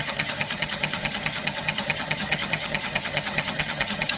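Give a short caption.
Small wooden Stirling hot-air engine running, its moving parts clicking in a fast, even rhythm that starts suddenly with a knock and keeps a steady pace.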